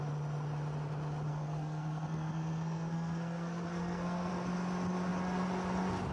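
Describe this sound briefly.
1966 Lotus Elan 26R's four-cylinder twin-cam engine running at highway speed, a steady drone with wind and road noise.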